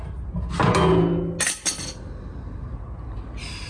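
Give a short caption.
Portable generator being pull-started: four rattling pulls of the recoil starter in quick succession, the engine coughing briefly on one of them but not settling into running.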